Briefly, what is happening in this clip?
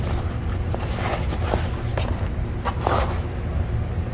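Sewing machine stitching seams through fabric in runs, a rapid even needle rhythm over a steady motor hum.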